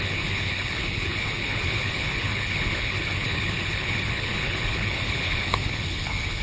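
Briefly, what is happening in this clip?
Cessna 208 Caravan's turboprop engine in flight, heard with loud rushing wind from outside under the wing.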